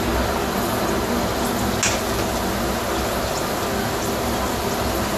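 Moong dal batter balls deep-frying in hot oil in a kadhai: a steady sizzle, with one sharp click about one and a half seconds in.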